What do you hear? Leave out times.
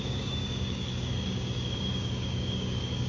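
Diesel engine of a pulling tractor running at the sled.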